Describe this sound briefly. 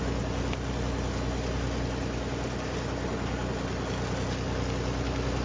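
A fishing boat's engine running steadily under way, a low even drone, with water rushing and splashing along the hull.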